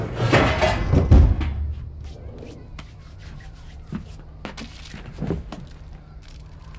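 Rustling and rubbing with a dull thump about one and a half seconds in, then a few light clicks and taps, the sounds of people moving around a table set with china.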